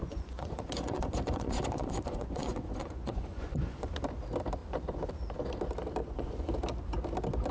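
Light, irregular clicking and tapping of a hand tool undoing a dashboard mounting bolt, with one sharper knock about three and a half seconds in.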